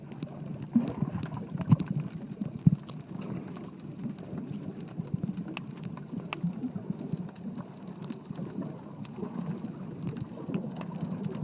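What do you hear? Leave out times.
Muffled underwater ambience picked up by a camera held beneath the surface: a steady low rush of water with many scattered crackles and ticks.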